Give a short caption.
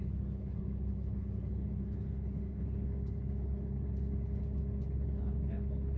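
Inside a Class 170 Turbostar diesel multiple unit running at speed: the steady low rumble of the underfloor diesel engine and the wheels on the rails, with a steady hum through it.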